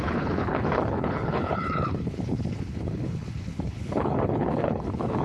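Strong wind buffeting the microphone. A brief high-pitched call is heard about a second in; it lasts under a second and drops in pitch as it ends.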